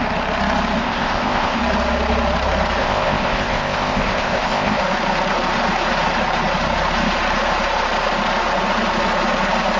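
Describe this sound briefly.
Airbus H145 five-blade helicopter approaching and descending to land: steady, loud rotor and twin-turbine noise with a thin high turbine whine.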